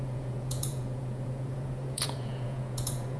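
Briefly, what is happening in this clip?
Computer mouse clicking several times at irregular intervals, some clicks in quick pairs, over a faint steady low hum.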